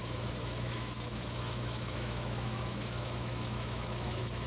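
A metal spatula scraping and clicking lightly on a hot flat-top griddle, over a steady low hum and a constant high hiss.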